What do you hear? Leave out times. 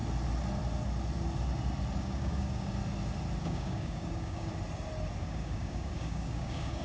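Heavy diesel earthmoving machinery running.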